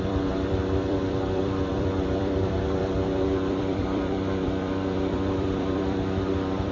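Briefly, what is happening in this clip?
Airboat engine and propeller running steadily under way, holding one even pitch.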